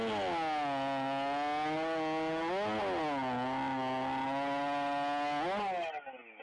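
Competition two-stroke chainsaw at full throttle making two cuts through a log: the engine pitch drops as the chain bites and holds through each cut, rising between cuts and again as the bar comes free. The saw sound stops abruptly about six seconds in.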